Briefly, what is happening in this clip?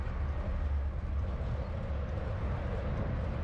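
Road traffic on a city avenue: cars driving by, rising and fading over a steady low rumble.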